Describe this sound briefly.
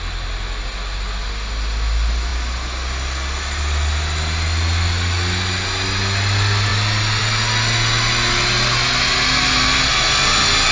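Volkswagen MK6 Jetta TDI's 2.0-litre four-cylinder turbodiesel, DPF-deleted and with a cold air intake, making a full-throttle chassis-dyno pull.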